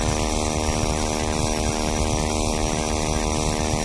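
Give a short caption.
Steady electrical mains hum, buzzy with many stacked overtones, picked up in the audio of a sewer inspection camera's recorder. The camera head is stationary in the drain.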